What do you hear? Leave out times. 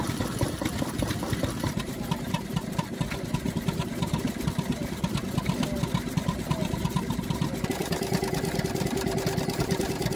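Several vintage single-cylinder stationary engines running together: a fast, busy clatter of exhaust beats and valve gear.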